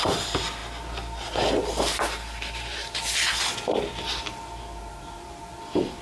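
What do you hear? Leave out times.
Sheets of scrapbooking paper being handled and slid against one another: irregular rustles and soft taps.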